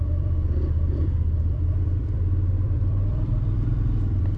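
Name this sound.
UTV engine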